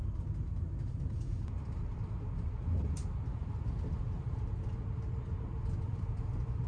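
Cabin noise inside a moving coach bus at highway speed: a steady low rumble of engine and tyres on the road, with a brief louder bump about two and a half seconds in.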